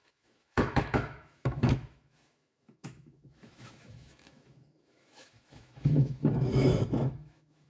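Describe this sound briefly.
Tools and metal engine parts knocked and handled while a Malaguti scooter engine is taken apart: a run of separate knocks and clatters.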